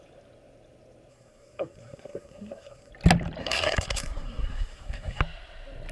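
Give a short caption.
Underwater swimming-pool sound through a GoPro's waterproof housing: a steady low hum.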